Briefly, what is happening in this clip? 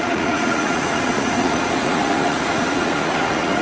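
ICE 3 high-speed electric trainset moving slowly along the platform. A steady electric whine made of several high tones runs over the rolling noise of its wheels.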